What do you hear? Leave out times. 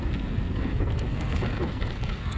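Wind rushing over the microphone of a camera riding along on a mountain-bike descent, with the bike's tyres rolling over leaf-covered dirt and many small clicks and rattles from the bike on the rough trail.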